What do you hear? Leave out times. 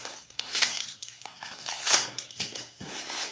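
Plastic packaging wrap crinkling and rustling in irregular bursts as it is pulled and torn open by hand.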